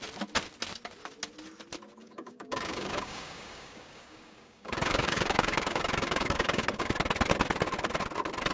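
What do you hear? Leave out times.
Irregular clicks and knocks.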